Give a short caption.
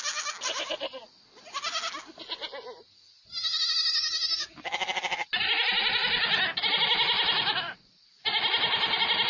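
Goats bleating over and over: loud quavering calls one after another with short pauses, some deeper and some higher.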